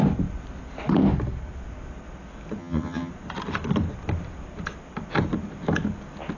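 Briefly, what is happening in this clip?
A hex driver turning small screws out of and back into a 3D-printed plastic gimbal mount, with light irregular clicks and scrapes throughout.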